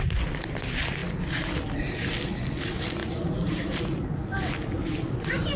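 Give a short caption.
Footsteps on grass and a few handling clicks as someone walks across a lawn.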